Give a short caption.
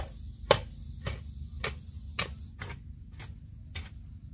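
A hoe chopping into dry garden soil.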